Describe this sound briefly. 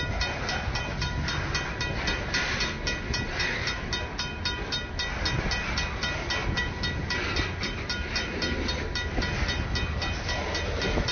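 Union Pacific freight train's boxcars and covered hoppers rolling past, steel wheels rumbling and clicking over the rails. Over it, the grade crossing's RACO mechanical bell rings in a fast, steady stream of strokes.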